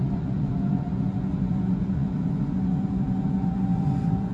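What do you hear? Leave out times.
Electric S-Bahn train running, heard from inside the carriage: a steady rumble of wheels and running gear under the whine of the electric traction motors.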